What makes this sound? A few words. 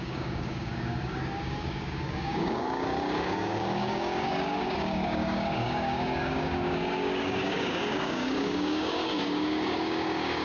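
race car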